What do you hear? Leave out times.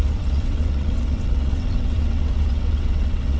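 Classic car's engine idling with a steady, even low rumble.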